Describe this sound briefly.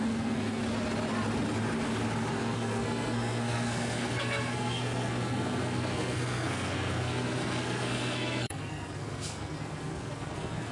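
Heavy diesel trucks running at close range while they labour on a steep road, with a few short air-brake hisses.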